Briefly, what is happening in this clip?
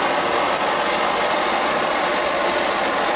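Small engine running steadily at a constant speed, the kind on a powered garden tool.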